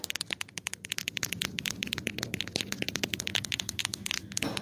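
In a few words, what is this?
camera tapping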